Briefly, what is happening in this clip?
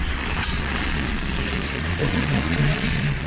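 Low, steady rumble of road traffic going by, with a few light clicks of a spoon and fork against a plate.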